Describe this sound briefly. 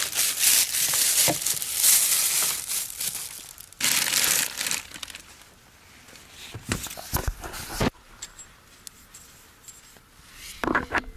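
A thin plastic bag crinkling and rustling right against the microphone.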